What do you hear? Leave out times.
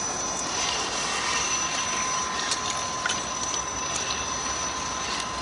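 Traxxas TRX-4 RC crawler driving slowly over gravel while towing a trailer: a steady crunching hiss of tyres on stones, with a faint, thin whine from its electric motor and gears through the first part.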